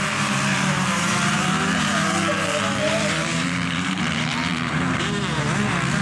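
A pack of motocross dirt bikes accelerates away from the start, several engines revving at once and rising and falling in pitch. It is loudest about one and a half seconds in.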